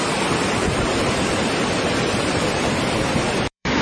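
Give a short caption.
Muddy floodwater rushing in a torrent, a steady churning noise of water.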